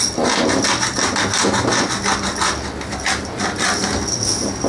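Pepper mill being twisted, a run of quick, irregular crunching clicks as peppercorns are ground.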